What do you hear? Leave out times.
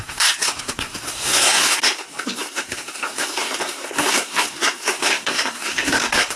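A dog gnawing on an inflated latex twisting balloon: the rubber rubs, scrapes and crackles under its teeth in irregular bursts, with pauses between bouts.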